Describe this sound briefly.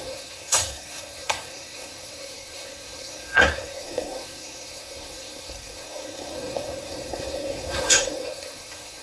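Kitchen utensils clinking.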